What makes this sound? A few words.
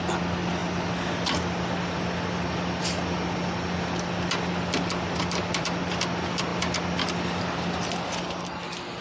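machine hum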